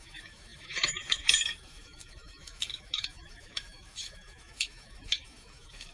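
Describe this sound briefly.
Metal hand tool clicking and clinking against the top of a diesel engine.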